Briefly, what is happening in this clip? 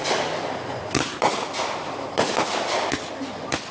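Consumer aerial fireworks going off in quick succession: many sharp pops and crackles throughout.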